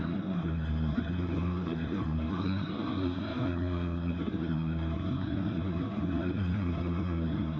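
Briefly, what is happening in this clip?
TBS Discovery quadcopter's brushless motors and propellers whining, heard close from its onboard camera, the pitch rising and falling with throttle. It is flying on a propeller the owner calls dodgy.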